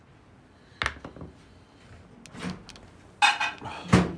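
Handling noise from a phone camera being picked up and moved: a few knocks and rubbing, the two loudest knocks near the end.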